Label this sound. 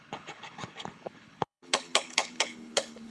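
machete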